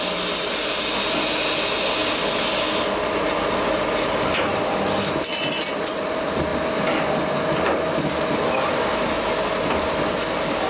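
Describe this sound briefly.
Traub A25 automatic lathe running while turning a valve guide: a steady machine noise with a constant hum.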